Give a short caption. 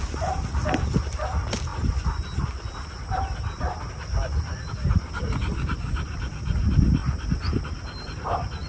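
Retriever panting, with gusty wind buffeting the microphone.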